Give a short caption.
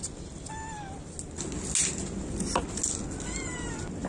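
A kitchen knife cutting peeled potatoes on a wooden chopping board.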